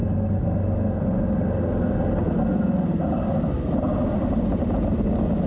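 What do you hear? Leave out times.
A motorcycle engine heard from on the bike.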